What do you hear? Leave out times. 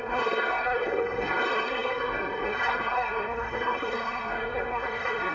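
Felsenkirche church bells ringing steadily, heard from inside the church. The strikes follow one another without a break, so their tones ring over one another.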